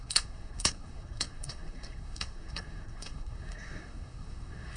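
Rotary selector switch on a Marconi TF2414A counter/timer being turned by hand, giving about ten sharp detent clicks at an uneven pace that stop a little past three seconds in.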